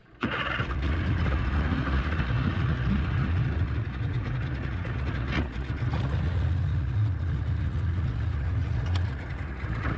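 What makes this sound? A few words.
outboard motor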